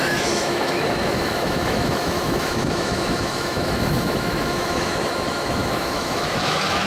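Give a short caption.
A train of empty autorack cars rolling slowly past, with wheels squealing and clacking over rail joints.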